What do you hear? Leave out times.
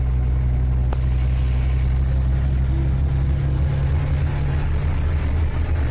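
Diesel goods truck's engine running steadily under way, heard from inside the cab as a deep, even drone with road noise.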